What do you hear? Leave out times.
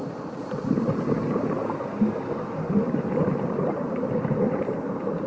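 Scuba diver's regulator breathing and exhaled bubbles, heard underwater.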